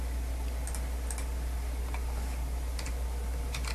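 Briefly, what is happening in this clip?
Computer keyboard being typed on: scattered, irregular key clicks as a short word is typed out, over a steady low hum.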